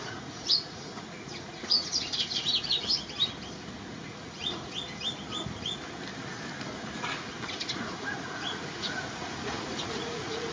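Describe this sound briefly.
Outdoor ambience of birds chirping.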